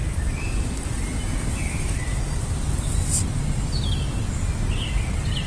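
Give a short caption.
Outdoor ambience: a steady low hum under background noise.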